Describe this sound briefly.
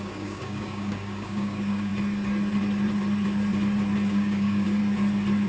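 Electric stand mixer running, its balloon whisk beating eggs in a steel bowl.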